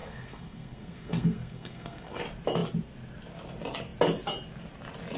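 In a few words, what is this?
pot and ladle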